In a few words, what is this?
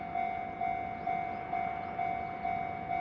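crossing alarm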